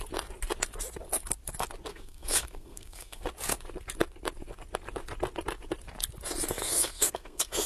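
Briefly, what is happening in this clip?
Eating roast chicken legs, biting and chewing the meat off the bone with many small wet mouth clicks.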